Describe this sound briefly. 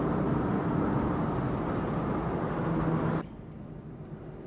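Porsche Carrera 4S flat-six engine and road noise heard from inside the cabin while driving at speed.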